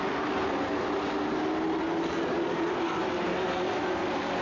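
Engines of several racing pickup trucks running at speed around an oval track, a steady drone whose pitch wavers slightly as the trucks circle.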